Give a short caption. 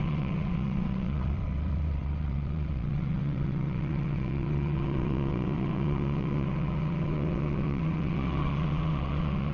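Suzuki Boulevard M50's V-twin engine running steadily as the motorcycle is ridden.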